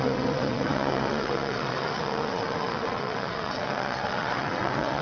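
Road traffic: a heavy vehicle's engine hum over a steady rush of engine and tyre noise, the hum fading after about three and a half seconds while the rush carries on.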